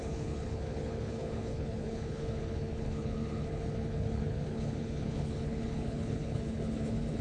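Tracked sidewalk tractor with a front-mounted snowblower running steadily as it clears snow: a constant engine rumble with a steady hum. A higher tone fades out about halfway through.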